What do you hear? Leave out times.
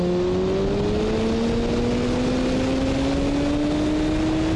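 A 2012 Kawasaki ZX-6R's inline-four engine at speed on track under a heavy rush of wind on the microphone.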